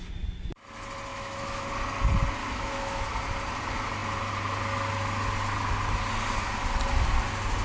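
Electric traction hoist motors of a suspended work platform running, a steady mechanical hum that starts suddenly about half a second in and grows gradually louder, with one dull thump about two seconds in.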